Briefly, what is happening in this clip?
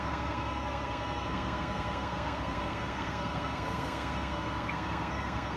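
A crane's engine running steadily while it lowers a load, with a steady whine on top.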